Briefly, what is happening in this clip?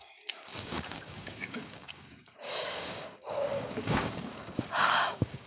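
Close-miked eating of spicy instant noodles.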